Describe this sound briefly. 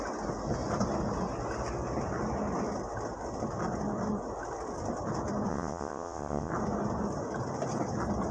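Steady rumble and hiss of a Mitsubishi L300 van's cabin under way, engine and road noise, with a low hum that comes and goes.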